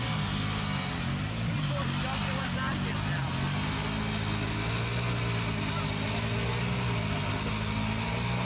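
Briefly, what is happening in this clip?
Two ATV engines running in deep mud while one quad tows the other out on a line.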